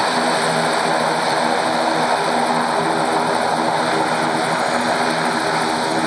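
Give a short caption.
ATR 72-600 turboprop airliner taxiing close by, its two Pratt & Whitney PW127 turboprop engines running with a steady propeller drone and a high turbine whine, easing a little as it turns away.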